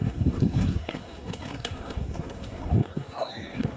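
Footsteps on a wood-chip mulch trail, a run of short soft knocks.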